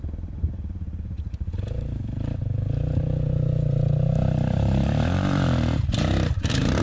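Regulmoto dirt bike engine accelerating, its pitch climbing steadily as it gets louder. Near the end the revs swing up and down a few times, and the sound cuts out briefly twice.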